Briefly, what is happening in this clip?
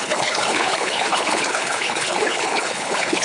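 Shallow water trickling and flowing through a flooded rice paddy: a steady, faint babble dotted with many small ticks.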